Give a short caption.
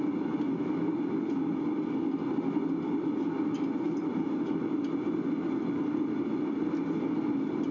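Steady, loud drone of a running shop machine's electric motor, with a few faint ticks.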